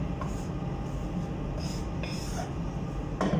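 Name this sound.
spatula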